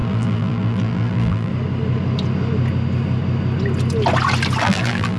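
Water sloshing and dripping in a boat's livewell as a hand reaches in among the crappie, with a burst of splashing about four and a half seconds in as the fish are pulled out of the water. A steady low hum runs underneath.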